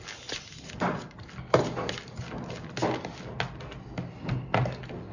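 Metal fork scraping grated beetroot off a plastic hand grater and clicking against it and the plastic box below: a string of short, irregular scrapes and clicks.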